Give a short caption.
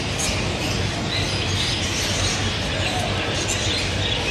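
Many small caged birds chirping and twittering over a steady background din with a low hum.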